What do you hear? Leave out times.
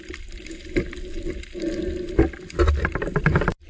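Muffled underwater water noise: gurgling and a low rush of water.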